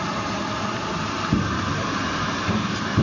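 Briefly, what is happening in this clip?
Handheld hair dryer running steadily: a constant rush of air with a motor whine, dipping briefly in level a few times. It is blowing hot air to soften the glue of a label being peeled off stainless steel.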